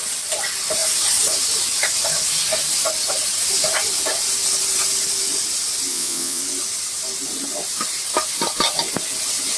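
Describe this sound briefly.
Potatoes, onions and tomatoes sizzling in a steel kadhai while a spatula stirs and scrapes through them, with scattered clicks of the spatula against the pan.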